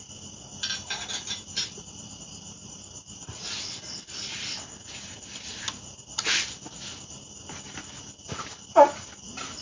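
Crickets chirping steadily in the background, with light metallic clicks of small parts (washers, a C-clip) being handled while the kickstart gear of a Lifan 160cc engine is assembled. A brief sharp pitched sound stands out about eight and a half seconds in.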